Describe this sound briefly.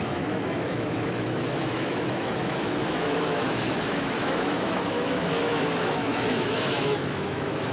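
A field of dirt-track modified race cars running laps, their V8 engines at racing speed with pitch rising and falling as cars come past.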